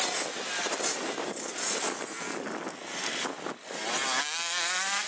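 Motocross bike engines running and revving on a dirt track. Near the end a nearer bike's engine comes through clearly, its pitch wobbling up and down rapidly.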